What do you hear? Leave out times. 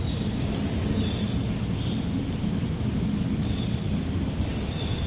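Outdoor woodland ambience: a steady low rumble of background noise with faint, short high chirps scattered through it.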